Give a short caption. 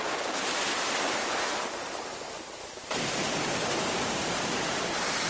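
Killer whales breaching and crashing back into the sea: heavy splashes one after another, each a rush of churning water that fades away.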